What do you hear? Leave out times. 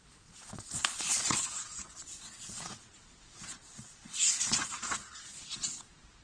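Pages of a newsprint comic book being turned by hand.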